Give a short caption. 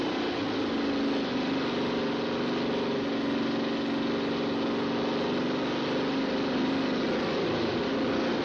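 Motorcycle engine running loudly and steadily.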